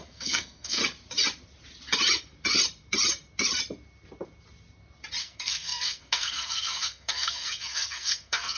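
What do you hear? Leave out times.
Steel knife blade scraped in repeated sharpening strokes: first a quick run of short strokes.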